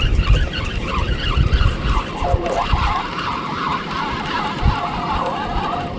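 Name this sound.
fishing reel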